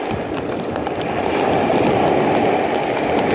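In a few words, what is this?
rain and surf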